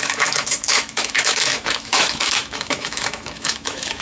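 Fishing-lure packaging being worked open by hand, crinkling and crackling irregularly, with one sharper snap about two seconds in.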